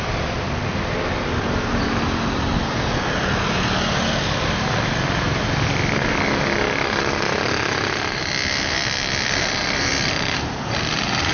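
Road traffic with passing motorcycle and car engines, heard from a moving bicycle with wind rushing over the handlebar camera's microphone.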